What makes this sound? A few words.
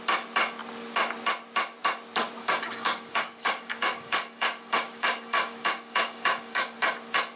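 hammer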